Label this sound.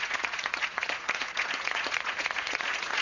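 audience applause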